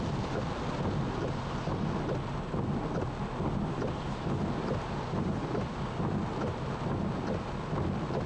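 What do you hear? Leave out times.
Heavy rain on a moving car, heard from inside the cabin: a steady noise of rain on the roof and windshield and tyres on the wet road, with a deep rumble underneath.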